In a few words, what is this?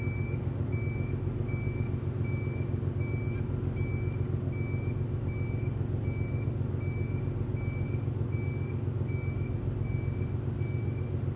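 backup alarm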